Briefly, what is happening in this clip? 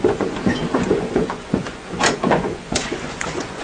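Dulcetto wind-up gramophone being wound by its hand crank: a fast, irregular run of faint clicks from the spring motor's winding gear.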